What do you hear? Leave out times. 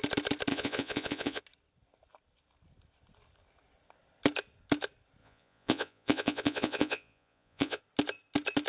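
Bob Long Autococker paintball marker being test-fired after a rebuild and tuning: rapid strings of sharp pops, broken by pauses and a few single and double shots.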